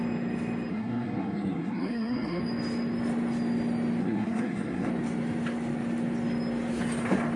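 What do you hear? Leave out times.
Taipei Metro train running, heard from inside the car.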